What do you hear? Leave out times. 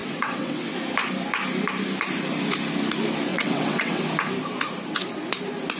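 Pestle pounding ginger and garlic in a stone mortar.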